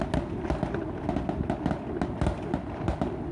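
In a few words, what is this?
fireworks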